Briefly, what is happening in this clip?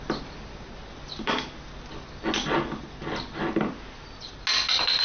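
Glass and dishes being handled on a table.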